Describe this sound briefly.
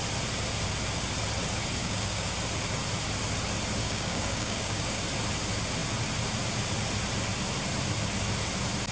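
Water pouring over a dam as a waterfall: a steady, unbroken rush.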